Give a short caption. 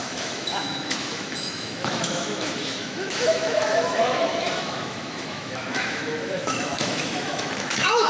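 Badminton rally in a large hall.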